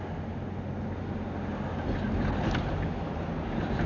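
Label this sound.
car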